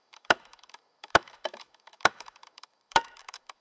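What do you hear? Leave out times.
Wood being chopped by hand with a bladed tool.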